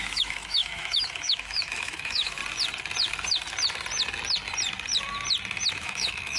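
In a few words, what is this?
chick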